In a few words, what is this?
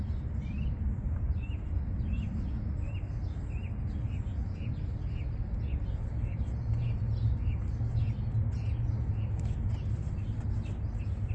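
expansion tank cap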